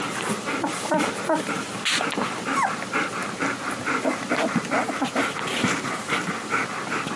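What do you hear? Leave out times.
Two-week-old German Shepherd puppies whimpering faintly.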